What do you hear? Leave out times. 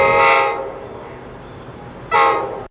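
AEM-7 electric locomotive's air horn sounding a chord of several notes, blown again and again in long and short blasts as the train approaches a grade crossing: its crossing warning.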